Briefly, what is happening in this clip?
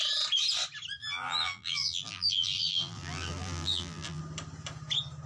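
A caged pair of Javan mynas (jalak kebo), male and female, calling loudly: harsh squawks and chatter with fast runs of clicking notes, breeding-condition calling.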